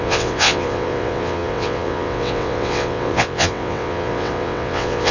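Plastic clicks from the lid and latch of a Sony MZ-NE410 MiniDisc Walkman being opened and snapped shut by hand. There is a sharp click about half a second in, a pair of clicks around four seconds, and the loudest double snap near the end.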